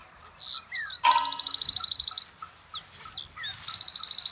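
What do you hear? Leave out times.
Birds calling.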